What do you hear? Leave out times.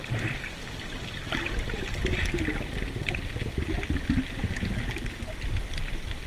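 Underwater ambience picked up by a submerged camera.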